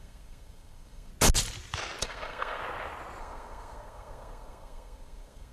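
A single 6.5 Grendel rifle shot about a second in, its report echoing away over a couple of seconds. A second sharp crack comes just under a second after the shot.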